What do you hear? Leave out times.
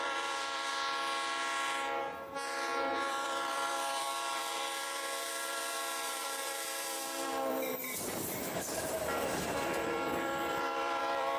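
Diesel freight locomotive horns sounding long blasts for grade crossings.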